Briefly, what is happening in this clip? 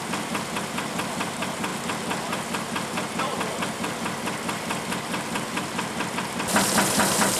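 Shaking table running.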